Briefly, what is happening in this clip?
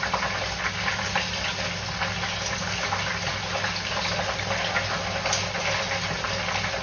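Chicken wings deep-frying in hot oil in a wok: a steady sizzle with fine crackles and pops.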